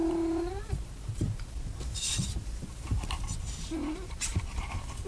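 Siamese cat meowing: one longer call just after the start, then two shorter ones, around three and a half seconds in and at the end. Faint ticks and a brief rustle in between.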